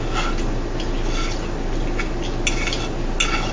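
Metal fork scraping and clinking against a plate while cutting a pancake: a handful of short scrapes, the loudest near the end, over a steady low hum.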